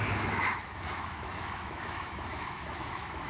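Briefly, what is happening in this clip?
An express passenger train passes a level crossing at speed. It gives a brief horn note as it approaches.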